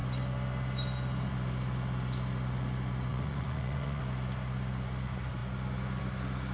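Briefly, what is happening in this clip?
Diesel engine of a CAT 305.5E2 mini excavator running steadily at constant speed while it works its hydraulics loading soil into a dump truck.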